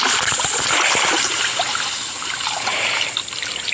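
Shallow swamp water sloshing and splashing as a hand net is swept through it and lifted out, with the loudest splashes in the first second.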